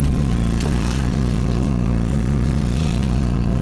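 Electric commuter train running, heard from just behind the driver's cab: a steady low hum and rumble with a few faint clicks.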